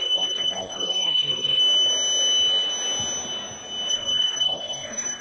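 A continuous high-pitched sine tone, unexplained and annoying to the crowd, blares steadily from the stadium's PA system.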